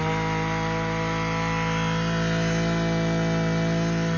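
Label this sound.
brush cutter engine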